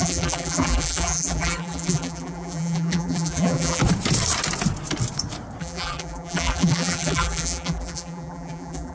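Two Siberian huskies play-fighting, with short low grumbling vocalizations and their paws and claws clattering on wooden deck boards in irregular bursts. Quieter over the last couple of seconds.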